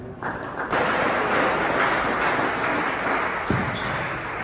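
Applause in a sports hall after a table tennis rally, starting about a second in, easing off a little, then cutting off suddenly near the end.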